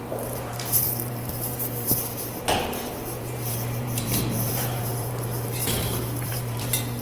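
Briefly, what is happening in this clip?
Footsteps and the handling rustle of someone walking while filming, with a few sharp knocks and clicks.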